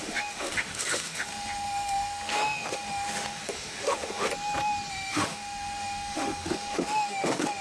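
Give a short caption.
Minelab GPX 6000 gold detector's steady threshold tone with small wobbles as the coil is swept over hot, ironstone-rich ground: the warbles are ground noise, not a target signal. Scattered light clicks and scuffs run under it.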